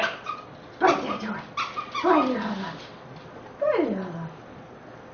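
A small dog whining in a run of short calls, several of them sliding down in pitch.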